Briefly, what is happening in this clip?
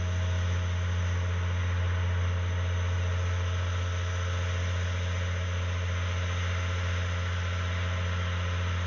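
Diesel shunting locomotive's engine droning steadily under load as it moves a heavy train of freight wagons at walking pace.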